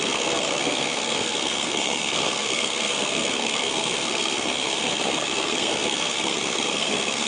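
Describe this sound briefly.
Bicycle rolling along an asphalt path: steady tyre and wind noise with a continuous high buzz, typical of the rear hub's freewheel ratchet clicking rapidly.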